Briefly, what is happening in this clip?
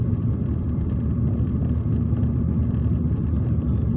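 Steady low rumble of jet engines and rushing air inside an airliner cabin in flight.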